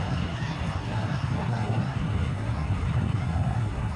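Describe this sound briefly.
Bombardier CRJ regional jet's GE CF34 turbofans whining over a steady rumble as the jet rolls along the runway.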